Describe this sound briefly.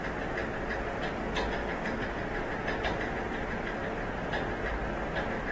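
Computer keyboard being typed on, scattered key clicks at an uneven pace over a steady hiss and low hum.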